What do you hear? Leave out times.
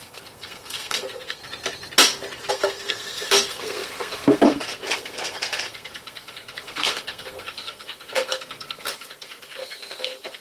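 Metal clinks and clatter from the chrome body and sheet-metal base of a 1936 General Electric model 600 toaster being handled and taken apart. Several sharp knocks come at irregular intervals.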